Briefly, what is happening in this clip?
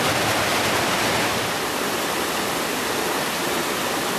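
Andean cock-of-the-rock males giving harsh squawking calls in quick, broken runs, in two spells.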